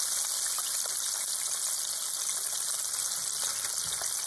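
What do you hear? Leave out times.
Chicken pieces deep-frying in hot oil: a steady sizzle that grows gradually quieter, with a few low thumps.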